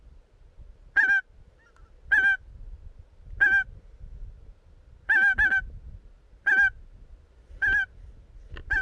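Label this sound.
goose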